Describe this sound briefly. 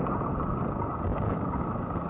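Fat-tire e-bike being ridden: a steady whine, typical of the electric hub motor, over low tyre and wind rumble.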